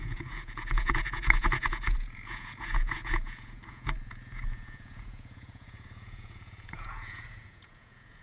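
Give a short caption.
Off-road dirt bike engines.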